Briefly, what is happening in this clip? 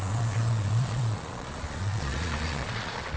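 GMC Yukon XL's 5.3-litre V8 with an aftermarket exhaust, accelerating as it pulls away.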